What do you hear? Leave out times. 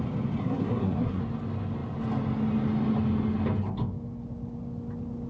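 Steady mechanical hum of a small fishing boat's engine and hydraulic net hauler running as a gillnet is hauled aboard.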